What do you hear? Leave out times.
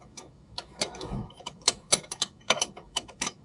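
Irregular sharp metallic clicks and clinks of a hand tool and metal parts as a distributor blanking plug is fitted and tightened into the engine block.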